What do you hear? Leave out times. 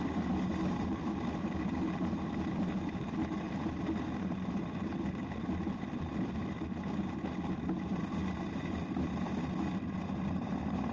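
Yamaha Midnight Star 1300's V-twin engine running steadily as the motorcycle cruises at an even speed, heard from the rider's position.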